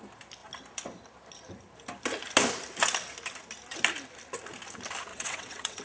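Rattan weapons striking shields and armour in SCA armoured combat: a quick run of sharp knocks starting about one and a half seconds in, the loudest blow about half a second later.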